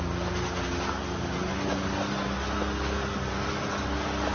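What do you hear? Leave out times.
Can-Am Maverick X3 side-by-side's turbocharged three-cylinder engine running under way, steady and loud, its pitch shifting slightly up and down with the throttle.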